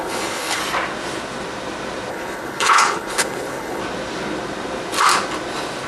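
Chef's knife chopping yardlong beans on a wooden cutting board: single sharp knocks of the blade against the board, one right at the start and two more about two seconds apart.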